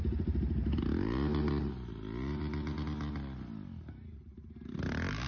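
Motorcycle engine revving at a standstill. The pitch rises and falls through several revs from about half a second in, then a second sharp rev comes near the end.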